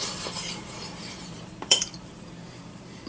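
Metal fork clinking and scraping against a ceramic bowl of pasta soup, a few light clicks with one sharper clink a little over one and a half seconds in.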